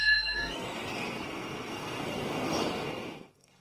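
A short ringing chime that dies away under a second in, followed by a steady rushing noise that fades out shortly before the end.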